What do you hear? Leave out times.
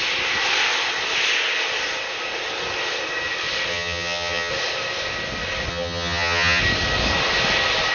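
Airbus A320neo's Pratt & Whitney PW1100G geared turbofans at taxi thrust, a steady whine made of several high tones over a jet hiss.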